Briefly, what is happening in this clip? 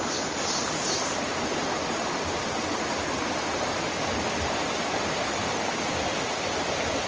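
Rushing water of a rocky forest stream spilling over boulders into a pool, a steady, even noise.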